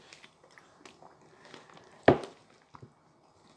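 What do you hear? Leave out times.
Two people biting and chewing into curry-filled bread buns face-first.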